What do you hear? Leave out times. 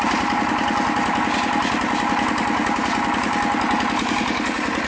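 Small stationary engine driving a drum concrete mixer, running loudly at a constant speed with a rapid, even beat.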